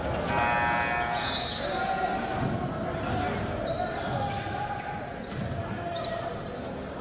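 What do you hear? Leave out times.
A basketball bouncing on a gym's hardwood court during play, with players and spectators calling out. The sound echoes in the large hall.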